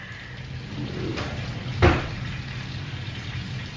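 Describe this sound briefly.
Steady sizzle of chicken thighs searing in a frying pan.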